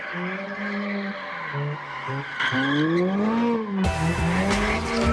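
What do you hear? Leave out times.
Lamborghini Huracán V10 revving up and down while the tyres squeal as the car slides through donuts.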